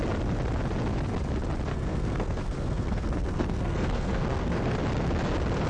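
Helicopter in flight heard from inside the cabin: engine and rotor running with wind rushing past, a loud steady drone.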